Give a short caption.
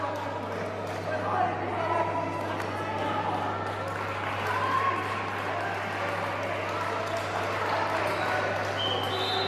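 Basketball game in a large, echoing sports hall: the ball bouncing on the hardwood court while players and spectators call out. Several short high-pitched chirps come through.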